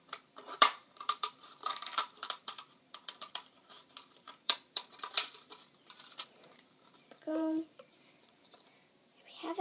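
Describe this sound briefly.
Scissors cutting into a thin plastic cup: a long run of sharp, irregular snips.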